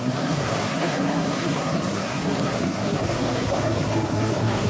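Small boat's engine running steadily at low speed, a constant low hum with a faint hiss of water over it.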